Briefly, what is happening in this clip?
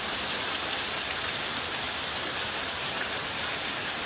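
Heavy rain, about an inch an hour, falling steadily onto standing and running water over flooded ground: a dense, even hiss of countless drops with no let-up.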